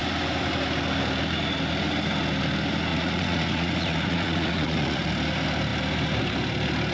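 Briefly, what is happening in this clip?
Sonalika DI-50 RX tractor's diesel engine running steadily under load while driving a rotary tiller that churns through wet, flooded mud.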